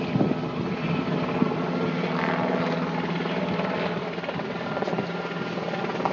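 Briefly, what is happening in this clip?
UH-60 Black Hawk twin-turbine military helicopter flying overhead, its steady rotor beat and engine growing gradually louder as it comes closer.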